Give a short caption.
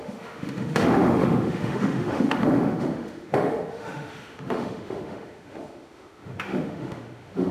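A series of loud, irregular thumps and knocks in a large room, about half a dozen over the span, over a background of indistinct voices.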